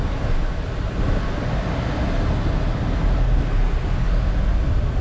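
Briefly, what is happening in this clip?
Steady cabin noise inside a Skoda Slavia 1.0 TSI on the move: tyre and road rumble with the engine's low drone underneath.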